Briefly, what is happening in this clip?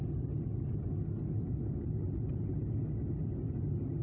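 Steady low drone of a Boeing 777-300ER's twin GE90 engines and airflow heard inside the economy cabin as the airliner climbs after take-off.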